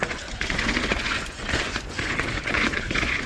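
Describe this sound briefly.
Mountain bike riding fast down a dirt forest trail: a steady rumble of wind on the microphone, with the bike rattling and its tyres clattering over roots and rocks in quick, uneven knocks.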